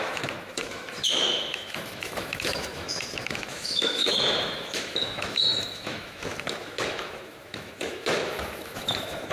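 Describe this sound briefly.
Squash rally: sharp racket strikes and the ball smacking off the court walls, a dozen or more hits ringing in the enclosed court, with short high squeaks of shoes on the floor between them.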